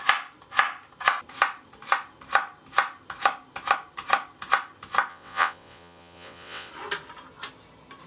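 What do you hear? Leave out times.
Chef's knife slicing a carrot into sticks on an end-grain wooden cutting board: one knock.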